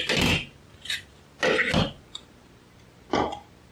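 Light plastic clicks and knocks as a clear acrylic mould and a plastic cup are handled and set down on a wooden tabletop, in four short bursts.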